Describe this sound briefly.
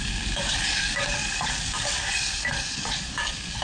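Diced carrot and celery frying in a stainless steel saucepan.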